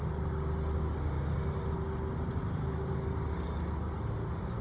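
Steady low drone of a 2003 Mitsubishi Pajero V33's 6G72 V6 engine running at low speed, heard from inside the cabin.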